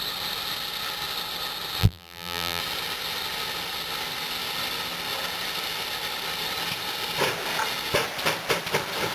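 GWR 5101 Class prairie tank steam locomotive moving slowly with a train, a steady steam hiss running throughout. There is a single sharp click about one and a half seconds in, and a run of metallic clanks and knocks near the end.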